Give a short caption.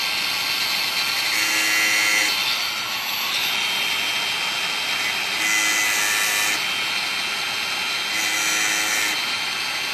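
Makita DGA504 cordless angle grinder with a 115 mm stainless-steel cutting disc, running steadily while it sharpens a chainsaw chain's cutters tooth by tooth.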